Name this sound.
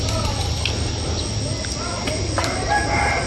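rooster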